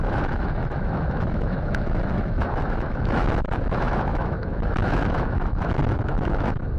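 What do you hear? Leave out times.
Strong wind buffeting an outdoor microphone.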